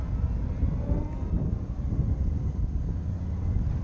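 Wind rumbling over the microphone of a moving Harley-Davidson LiveWire electric motorcycle, with a faint rising whine from its electric drive about a second in.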